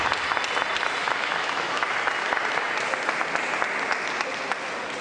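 Audience applauding, many hands clapping at once, easing off a little near the end.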